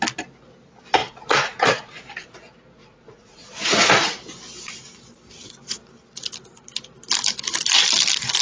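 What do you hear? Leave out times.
Cardboard trading-card box being torn open by hand: repeated ripping and rustling of the flaps with sharp taps.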